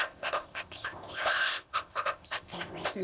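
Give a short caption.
Young chickens squabbling on the roost.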